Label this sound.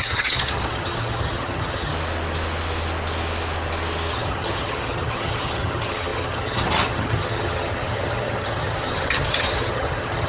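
spray can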